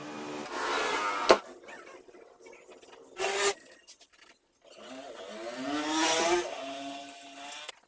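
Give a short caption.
Workshop tool noise while a bar handle is fitted to a laminated board: short knocks and scrapes of the board and tools, and a power drill running in several bursts.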